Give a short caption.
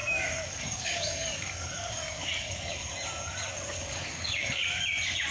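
Wild birds chirping and calling in short repeated phrases.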